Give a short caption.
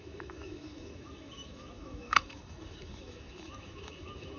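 Plastic toy parts clicking and snapping as the cement mixer truck is put together by hand.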